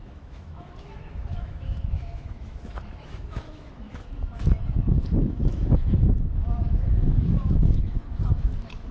armory square, people talking on street
empire brewery, street talk, tdms11green
31 January 2011, 14:06